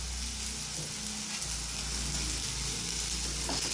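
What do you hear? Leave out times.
Sliced bitter gourd sizzling in hot coconut oil in a metal frying pan, a steady hiss.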